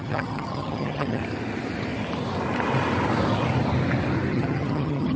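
A car driving past close by: engine hum and tyre noise building to a peak about three to four seconds in, then easing a little.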